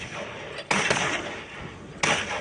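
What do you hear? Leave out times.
Shotgun shots at a partridge covey: about half a dozen sharp bangs at irregular spacing, some in quick pairs, over a steady rustle of wind and movement.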